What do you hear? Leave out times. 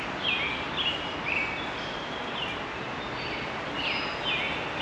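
Songbirds chirping steadily, broken by four loud harsh bird calls.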